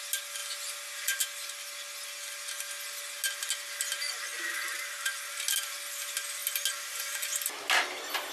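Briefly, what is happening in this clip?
Scattered light clicks and clinks from an expanded metal mesh sheet and plastic cable ties being handled and fastened over a PVC pipe frame.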